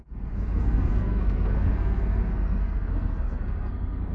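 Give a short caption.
Honda Africa Twin's parallel-twin engine running steadily while riding on a dirt road, with tyre and wind rumble.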